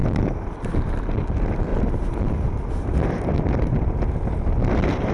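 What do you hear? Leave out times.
Wind buffeting the microphone aboard a moving Blokart land yacht: a loud, steady low rumble that swells and dips, with a few faint brief rattles.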